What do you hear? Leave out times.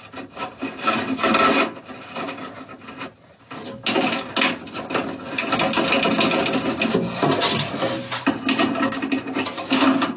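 Screws being threaded by hand into the exhaust-port mounting plate on a CO2 laser's sheet-metal cabinet: rubbing and scraping of fingers and parts, with many small irregular clicks and a couple of short pauses.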